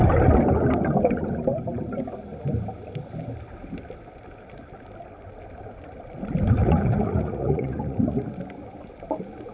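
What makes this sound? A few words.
diver bubbles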